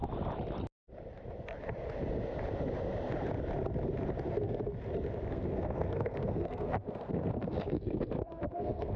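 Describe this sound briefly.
Waterfall water pouring onto the camera, a loud steady rush with crackling buffeting where it strikes the microphone.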